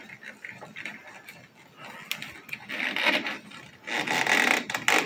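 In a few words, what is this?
oil filter wrench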